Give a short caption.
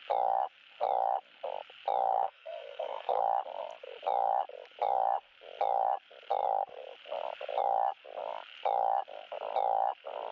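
Balloon frog (Glyphoglossus molossus) calling.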